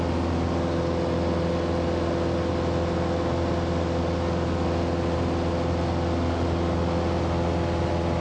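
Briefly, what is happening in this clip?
Piper Super Cub's piston engine and propeller droning steadily in flight, heard from inside the cockpit.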